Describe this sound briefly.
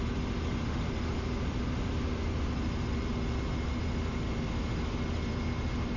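Helicopter in cruising flight heard from inside the cabin: a loud, steady drone of engine and main rotor with a low rumble.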